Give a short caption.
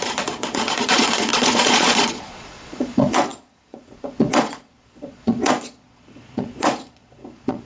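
Air rifle pellets being pushed one after another through a stainless steel pellet sizing die with a probe and dropping into a small metal tin underneath.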